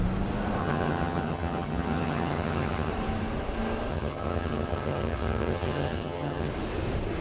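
Twin outboard motors on a center-console boat running at speed, a steady engine drone over a low rumble that fades a little near the end.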